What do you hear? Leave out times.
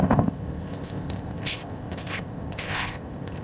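A brush scraping wet plaster onto a rough concrete-block wall in short, irregular strokes.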